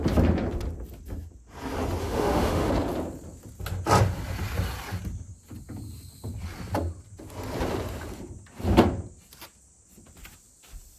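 Wooden-framed glass sliding windows being slid open along their wooden tracks: rumbling in a few pushes, with a sharp knock about three and a half seconds in and a heavier thump about eight and a half seconds in as a panel reaches the frame.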